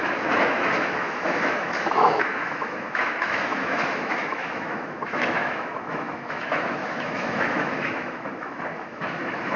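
A large plastic silo-bag sheet rustling and crackling continuously as a horse walks with it draped around her legs, with a few dull thuds.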